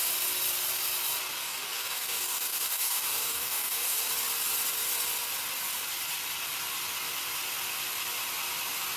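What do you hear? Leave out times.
Band saw blade cutting lengthwise through a young pine board: a steady high-pitched hiss of the teeth in the wood.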